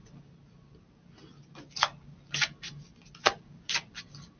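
Oracle cards being handled: a string of short, sharp card snaps at irregular intervals, starting about two seconds in after a near-quiet opening.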